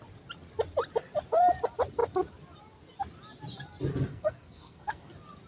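Grey francolins giving a quick run of short, soft clucking notes for about a second and a half, then a few scattered single notes, with a brief low rustle about three and a half seconds in.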